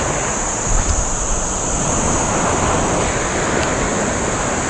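Wind buffeting the microphone with water washing at the shore, and a steady high-pitched hiss over it.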